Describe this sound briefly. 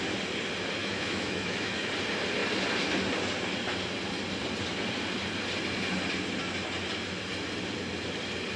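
Intermodal freight train of pocket wagons carrying semi-trailers rolling past, a steady rumble of steel wheels on the rails with faint steady high ringing tones over it.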